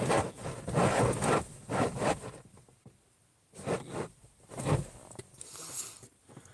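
Rustling and scraping handling noise close to a phone's microphone, as a hand and clothing move against it in uneven bursts. There is a short lull about two and a half seconds in, then more bursts about a second later as a hand reaches over the phone to stop recording.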